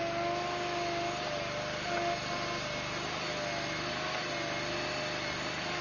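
Avant compact loader's engine running steadily while it works a backhoe digger attachment in soil, with a whine over it that wavers slightly in pitch as the digger moves.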